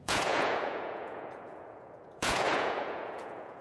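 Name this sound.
gunshot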